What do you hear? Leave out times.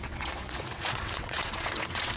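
Dense irregular crackling and crunching, heaviest in two spells, over a low rumble, with a few faint short rising squeaks.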